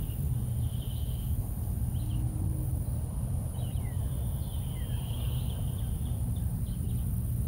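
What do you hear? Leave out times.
Summer pond-side ambience.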